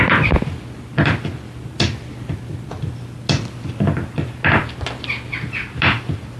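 A small crow pecking at and shoving the balls of a wooden treat-puzzle board: irregular knocks and rattles of wood on wood, some in quick runs, the loudest near the start and about six seconds in.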